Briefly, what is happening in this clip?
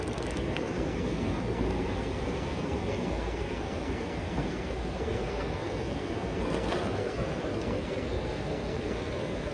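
Steady rushing of fast river current, a dense, even water noise with no rhythm or change in level.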